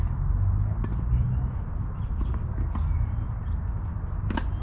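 A tennis serve: a few light taps of the ball being bounced on the court, then a sharp pop of the racket striking the ball about four and a half seconds in, over a steady low rumble.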